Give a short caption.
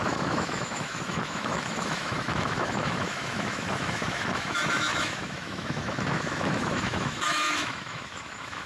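Road and wind noise from riding along a highway among traffic.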